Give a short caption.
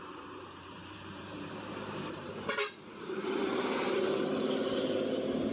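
Intercity buses' diesel engines coming round a hairpin bend close by, growing louder as they pass.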